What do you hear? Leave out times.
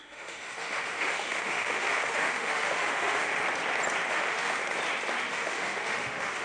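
Theatre audience applauding.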